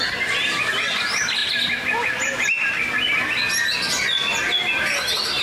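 Many white-rumped shamas (murai batu) singing at once, a dense overlap of rapid whistled phrases and chirps.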